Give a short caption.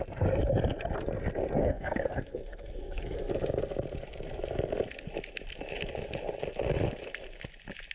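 Water gurgling and sloshing around a camera that dips in and out of the water as a snorkeler dives at pilings for sea urchins.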